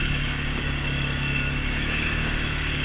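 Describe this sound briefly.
ATV engine running while riding, with a steady high whine over it.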